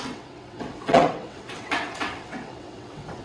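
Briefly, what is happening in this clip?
Scattered light clicks and knocks of a diagnostic cable and flashing tool being handled after unplugging from a motorcycle's under-seat connector.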